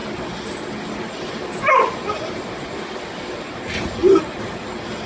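A short, high yelp that drops quickly in pitch about one and a half seconds in, and a shorter, lower yelp near the end, over a steady background hiss.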